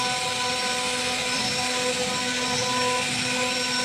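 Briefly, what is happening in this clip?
CNC router spindle running with a steady whine while its bit carves a wooden relief panel.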